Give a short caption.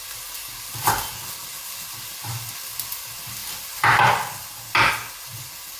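Kitchen knife cutting carrots on a wooden cutting board.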